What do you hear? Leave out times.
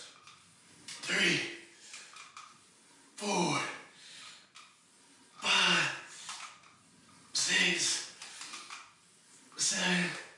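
A man grunting and breathing out hard with the effort of each pull on a cable pulldown machine.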